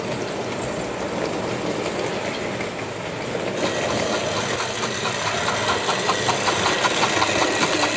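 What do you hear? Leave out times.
OO-scale model trains running on the layout track: small electric motors whirring with a rapid fine ticking from wheels and mechanism. The sound rises and falls as the trains pass.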